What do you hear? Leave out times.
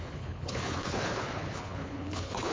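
Badminton rackets striking a shuttlecock in a rally.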